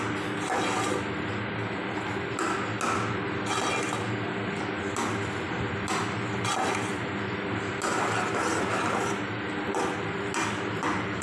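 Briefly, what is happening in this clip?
Metal spoon stirring thick semolina halwa in an aluminium pot.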